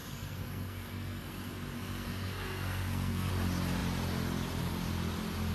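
A distant engine's low hum, steady in pitch, swelling to its loudest about three and a half seconds in, over a faint steady hiss.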